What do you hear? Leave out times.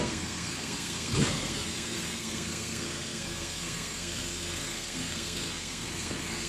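Cab of a Class S9 diesel multiple unit under way: steady engine and running rumble.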